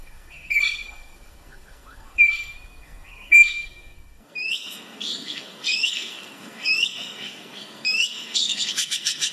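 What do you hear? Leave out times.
Red-billed blue magpie calling.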